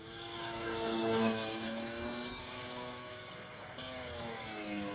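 Art-Tech Wing Dragon RC plane's twin electric motors and propellers running in flight: a buzzing drone whose pitch drifts slowly as the plane moves, under a steady high whine. The sound changes abruptly about four seconds in.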